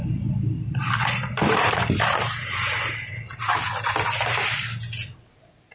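Hot Wheels blister cards, card and clear plastic, being handled and swapped, crinkling and clicking in two spells about a second and about three and a half seconds in. A low steady hum runs underneath and stops about five seconds in.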